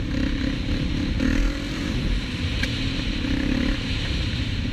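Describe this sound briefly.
Honda TRX400EX quad's single-cylinder four-stroke engine running while being ridden, the throttle repeatedly opening and easing off.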